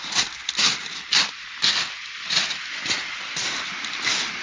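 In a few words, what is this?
footsteps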